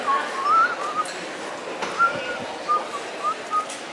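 A person whistling a tune in short phrases, the single note gliding up and down with small pauses between, over the steady hum of a busy indoor mall.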